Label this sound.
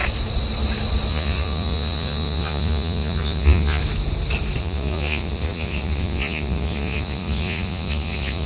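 insects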